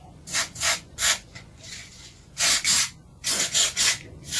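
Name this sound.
aerosol spray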